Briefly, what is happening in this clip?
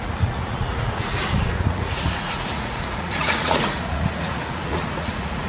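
Distant garbage truck running.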